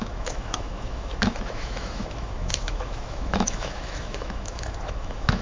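Close-miked chewing and wet mouth sounds of someone eating soft cream cake, with scattered light clicks and scrapes of a spoon on the cake board.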